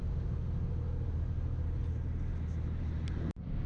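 Manitex 50128 boom truck driving on a highway, heard inside the cab: a steady low drone of the diesel engine and road noise. It cuts out for an instant a little over three seconds in, then carries on.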